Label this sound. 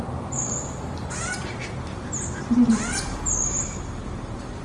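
marmoset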